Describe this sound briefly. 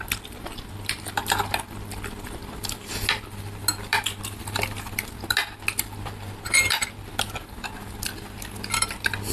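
Metal forks and spoons clinking and scraping against ceramic bowls, in many irregular sharp clicks, while soupy instant noodles are slurped and chewed.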